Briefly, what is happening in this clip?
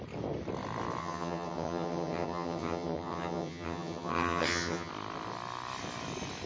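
Dirt bike engine revving up and down over and over, its pitch repeatedly rising and falling as the throttle is worked.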